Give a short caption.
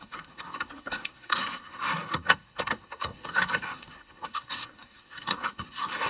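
Small metal parts clicking, clinking and scraping as the X-carriage of a WorkBee CNC router is worked off its aluminium extrusion rails by hand.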